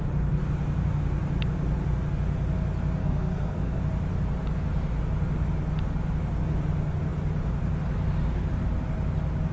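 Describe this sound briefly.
Steady low rumble of road traffic and engines.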